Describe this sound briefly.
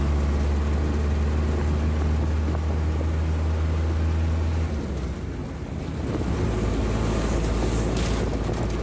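Motor vehicle engine running steadily, heard from on board during a ride, with a strong low hum that dips briefly a few times.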